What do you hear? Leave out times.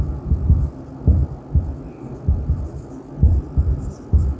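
Marker writing on a whiteboard: a string of irregular, dull, low taps and strokes as words are written.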